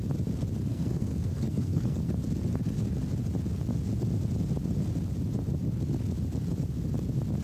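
Wind buffeting the microphone on a high, exposed building ledge: a steady, fluttering low rumble.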